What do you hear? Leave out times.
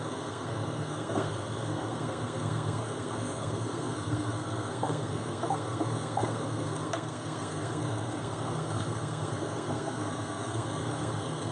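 Crumbled chhana frying in spice masala in a kadai, sizzling steadily while a wooden spatula stirs and mixes it. A few short taps and scrapes of the spatula against the pan.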